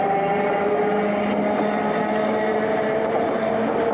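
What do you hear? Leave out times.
Okayama Electric Tramway 7200-series tram pulling away and passing, over street noise.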